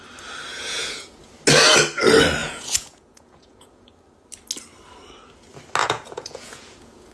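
A man breathes out softly, then clears his throat with a loud, rough cough about two seconds in. A few faint clicks and breath sounds follow.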